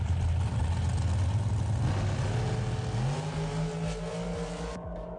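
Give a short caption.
Drag-racing car engine running loudly and steadily at the starting line, a deep continuous noise with no break.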